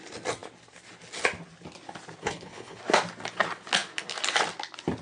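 Small cardboard blind box being torn open by hand: the seal tab peeled and the flaps pulled back, with irregular clicks, taps and scrapes of thin cardboard.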